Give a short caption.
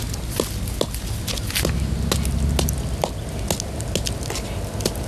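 A wooden pestle pounding a herb and spice paste in a coconut-shell mortar.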